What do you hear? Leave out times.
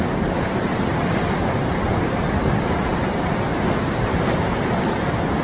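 White water of the Eisbach's standing river wave rushing steadily, a constant, even water noise that does not change.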